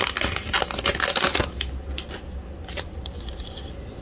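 Foil wrapper of an Upper Deck hockey card pack crinkling and tearing as it is opened. There is a dense crackle for about the first second and a half, then a few light clicks and rustles as the cards are slid out.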